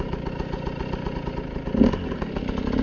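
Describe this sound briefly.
Dirt bike engine under way, its revs rising and falling with the throttle.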